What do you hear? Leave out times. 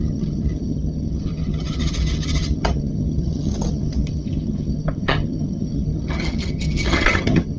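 Plain tea biscuits being snapped and dropped into a plastic blender jug.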